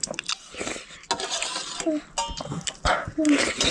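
Eating sounds of instant noodles: a spoon clicking and scraping against a steel bowl, with chewing, and a couple of brief voice sounds in between.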